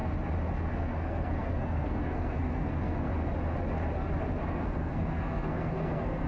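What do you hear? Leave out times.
Loud, steady drone of a container ship's engine room machinery running, with a deep constant hum under a broad machine roar.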